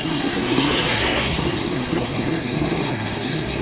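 Street traffic noise with a motor vehicle engine running steadily and a low, unchanging hum.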